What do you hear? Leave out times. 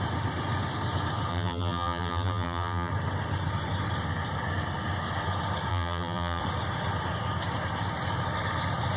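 Diesel-electric locomotives of an iron-ore train, GE Dash-9 units, approaching from a distance with a steady low engine rumble.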